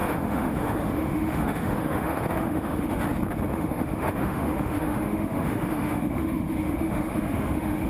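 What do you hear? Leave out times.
Steady running noise of the vehicle carrying the camera as it travels along a street, a low hum under a constant rush of wind and road noise on the microphone.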